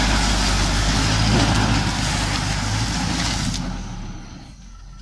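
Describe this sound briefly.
Isuzu D-Max 3.0 Ddi four-cylinder turbo-diesel pickup engine working hard under load as the truck climbs a muddy slope in four-wheel drive, with a rush of tyre and crushed-vine noise.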